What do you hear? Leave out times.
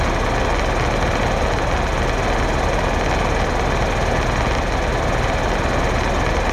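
Helicopter in flight: loud, steady rotor and engine noise heard from outside the side of the cabin.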